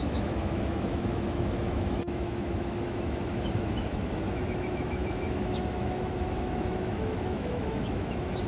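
Steady, loud rushing noise of water, such as heavy rain or a swollen stream, with a few faint high chirps above it.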